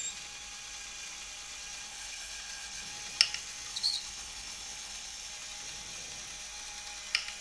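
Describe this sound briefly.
Small electric motor of a home-made robot cart whining steadily at one pitch as it drives along its rail, with a few sharp clicks.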